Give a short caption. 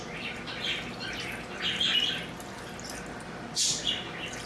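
Wooden spoon stirring a chicken and potato stew in an enameled pot: soft scrapes and wet sloshing in freshly added water.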